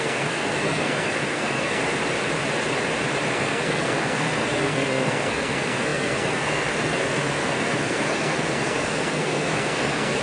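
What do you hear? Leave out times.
Heavy tropical downpour driven by strong wind: a dense, steady hiss of rain with no let-up.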